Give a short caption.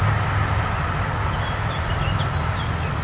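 Electric train fading into the distance.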